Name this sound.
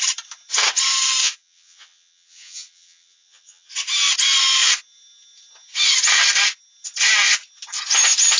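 drill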